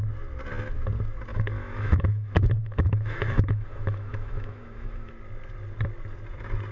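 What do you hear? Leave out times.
Yamaha DT175's single-cylinder two-stroke engine running under way as a low steady drone.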